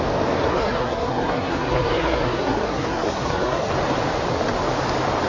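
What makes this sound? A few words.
conveyor belt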